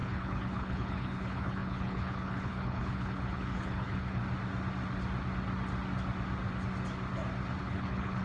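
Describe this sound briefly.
Steady low machine hum with a constant drone, unchanging throughout.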